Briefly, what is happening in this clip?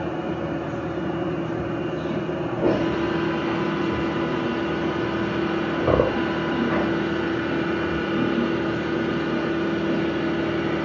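Haas TM-2 CNC toolroom mill running, its spindle and axis drives making a steady whine of several held tones.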